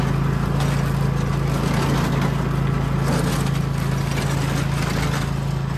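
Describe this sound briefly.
Single-cylinder Kawasaki engine of a Rabbit riding lawn mower running steadily while mowing.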